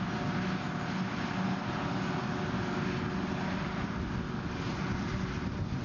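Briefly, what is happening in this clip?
A John Deere tractor with a silage trailer running past, fairly quiet.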